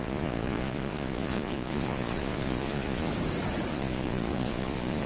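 Fast river current rushing and churning below a barrage's open sluice gates: a steady wash of water noise.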